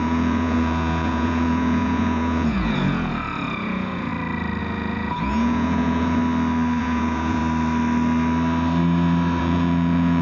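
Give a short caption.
HobbyZone Super Cub RC plane's electric motor and propeller running with a steady whine, heard up close from on board over a haze of wind noise.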